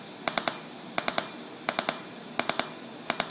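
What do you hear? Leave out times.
Fotona Erbium:YAG laser pulsing on the skin of a chemical-burn scar.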